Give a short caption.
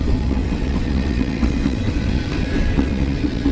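Double-stack intermodal container train rolling past close by: a steady rumble of steel wheels on rail with occasional clicks as the wheels cross the rail joints.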